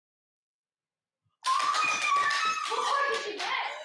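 A woman's high-pitched excited squealing with quick hand claps, starting suddenly about one and a half seconds in after silence.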